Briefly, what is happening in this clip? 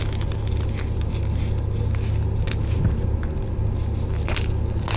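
Gym chalk blocks dusted with starch and powder being squeezed and crumbled by hand, giving soft, irregular crunches and crackles as the chunks break and the powder compresses. A steady low hum runs underneath.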